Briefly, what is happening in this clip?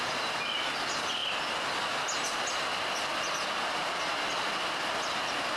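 Brown-headed thrush singing.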